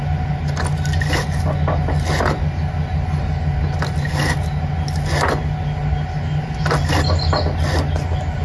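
Arbor press bringing the jaws of a sheet-metal shrinker-stretcher down, with scattered light metal clicks and knocks from the press and jaws. A steady low hum runs under them.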